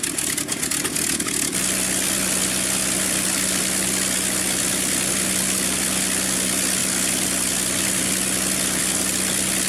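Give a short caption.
Allison V-1710 liquid-cooled V-12 aircraft engine running on a ground stand with a steady drone.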